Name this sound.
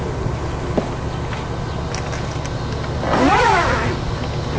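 fridge lid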